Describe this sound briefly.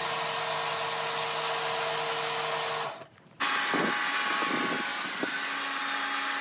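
Kärcher pressure washer running, its motor and pump giving a steady hum under the hiss of the high-pressure water jet blasting dirt off concrete and a rubber doormat. The sound breaks off a few times.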